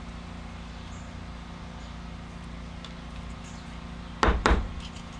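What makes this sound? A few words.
handling noise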